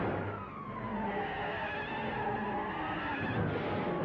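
A car speeding along with a high squeal that slides down in pitch and then back up, over steady engine and road noise.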